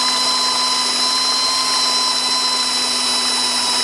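Ryobi cordless drill running at a steady speed, its motor whine holding one pitch, as it spins the screw of a 3D-printed screw pump lifting water.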